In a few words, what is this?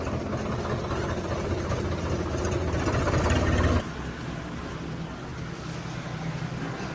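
tractor engine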